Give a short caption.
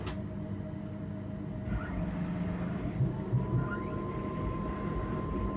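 Powder-bed 3D printer (Z Printer) running.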